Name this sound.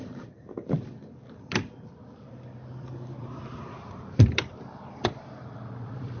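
footsteps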